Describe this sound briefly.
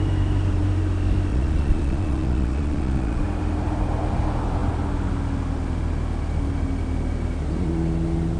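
Motorcycle engine running steadily at road speed under wind and road noise.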